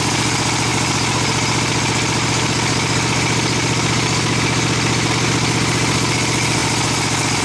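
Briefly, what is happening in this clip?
Large sawmill band saw running steadily as its blade rips lengthwise through a teak log.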